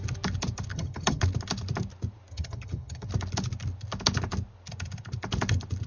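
Marker writing on a whiteboard: a quick run of small taps and scratches as the felt tip forms letters, broken by two brief pauses.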